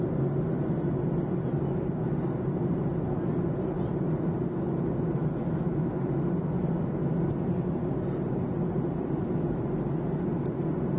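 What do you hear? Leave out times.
Steady cabin noise of a jet airliner in cruise: a constant rush of airflow and a low engine drone, heard from inside the cabin at a window seat.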